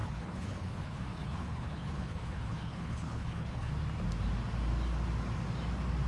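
Low, steady background rumble of outdoor ambience, swelling a little about halfway through.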